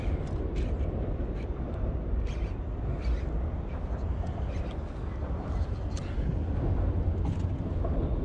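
Steady wind rumble on the action-camera microphone, with scattered light clicks from the baitcasting reel as line is worked in on a hooked fish.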